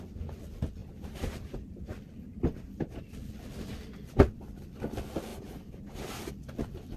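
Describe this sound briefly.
Bed sheets and pillowcases being stripped off a bed: fabric rustling and handling noises, with a few sharp knocks.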